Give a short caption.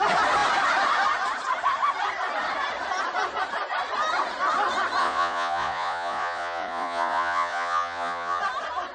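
A group of people laughing and snickering together, many voices at once.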